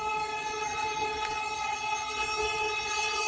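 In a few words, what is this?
train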